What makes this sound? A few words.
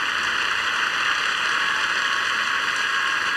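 audience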